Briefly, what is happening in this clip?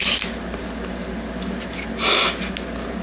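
Cardboard trading cards being shuffled through a stack by hand.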